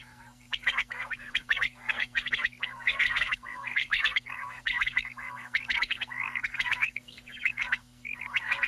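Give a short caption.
Quail calling over and over.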